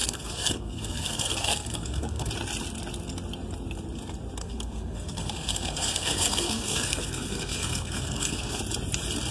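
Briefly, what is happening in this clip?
Food packaging crinkling and rustling in irregular bursts, over a faint low steady hum.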